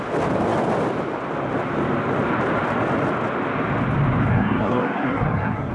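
Loud, steady jet engine noise from an airliner, with wind buffeting the microphone. It drops away suddenly near the end.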